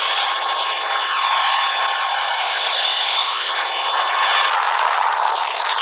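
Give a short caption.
Helicopter noise heard from aboard during aerial filming.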